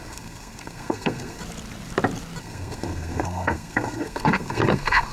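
Irregular knocks and taps: a few single ones early, then a busy cluster of rattling knocks in the second half, loudest near the end, over a faint low hum.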